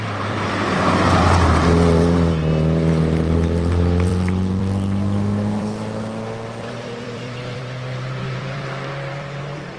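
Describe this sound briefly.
Classic rally cars' engines driving past on a stage.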